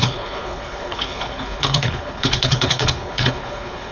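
Keystrokes on a computer keyboard as numbers are typed in: a few scattered taps, then a quick run of about eight keys in under a second, and one more tap shortly after.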